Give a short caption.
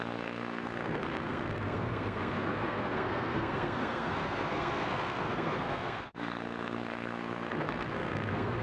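Steady loud roar on archival news footage.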